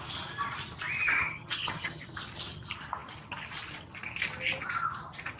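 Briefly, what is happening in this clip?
Young macaques scuffling and wrestling in dry leaves: crackly rustling and scraping with a few short, high squeaks.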